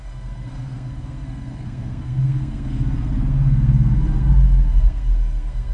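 Low mechanical rumble that builds to its loudest about three and a half to four and a half seconds in, then eases off.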